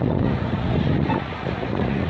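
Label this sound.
wind noise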